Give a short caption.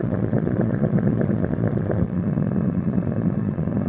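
Skar SDR 10-inch subwoofer driven by two chip amplifier boards, playing a low bass test tone from a frequency test.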